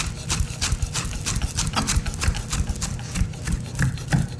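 Chef's knife chopping fresh parsley on a wooden cutting board: a quick, even run of knife strikes, about five a second.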